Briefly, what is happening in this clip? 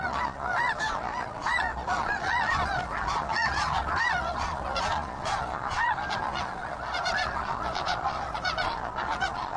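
A flock of snow geese calling busily, many honks overlapping into a continuous chorus.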